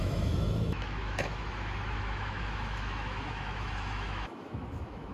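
City street traffic: a taxi passing close over a steady hum of road noise. The background shifts abruptly about a second in and again near the end, with one sharp click in between.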